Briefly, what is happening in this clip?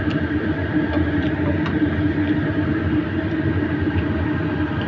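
Papaya leaves and fish stir-frying in a frying pan.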